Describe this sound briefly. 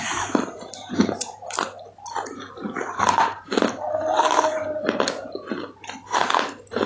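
Pieces of a baked clay matki (terracotta pot) being bitten and crunched close to the microphone: irregular dry cracks and chewing, with a few sharper, louder bites.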